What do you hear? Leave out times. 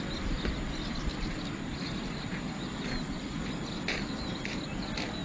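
Outdoor background noise.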